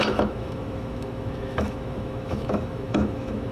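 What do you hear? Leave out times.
Rusty steel wishbone and front-axle parts clinking and knocking together as they are fitted by hand: scattered metallic clanks.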